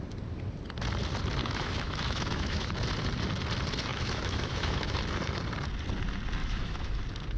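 Air-filled off-road inline skate tyres rolling over hard-packed sand, a steady gritty crackle that gets louder about a second in and eases near the end. Wind rumbles on the microphone underneath.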